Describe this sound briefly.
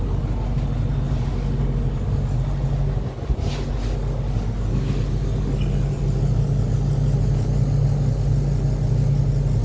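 Steady low mechanical hum inside an enclosed ferris wheel gondola as it rides slowly upward.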